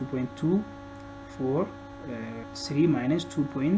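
Steady electrical mains hum, a drone of many even tones, under short bursts of a voice speaking.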